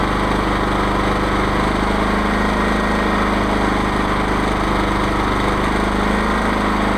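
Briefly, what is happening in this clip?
Chainsaw mill's engine running at a steady speed.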